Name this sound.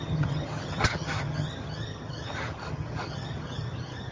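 animal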